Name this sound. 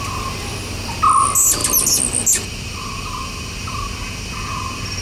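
bird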